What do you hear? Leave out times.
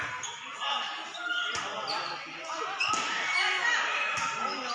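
Volleyball rally.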